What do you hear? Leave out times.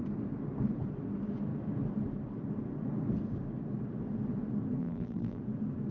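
Car driving.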